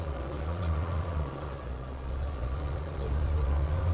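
Semi-truck engine and road noise heard inside the cab: a steady heavy low rumble that grows louder near the end as the truck pulls away from a turn.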